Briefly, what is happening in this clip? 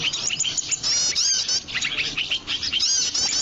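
Bird-lure recording of small songbirds: a loud, nonstop chatter of high-pitched rapid chirps and trills from many small birds, played to draw small birds in.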